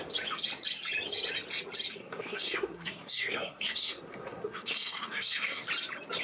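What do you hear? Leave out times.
A flock of budgerigars chattering and squawking without a pause, a dense overlapping mix of quick chirps and calls.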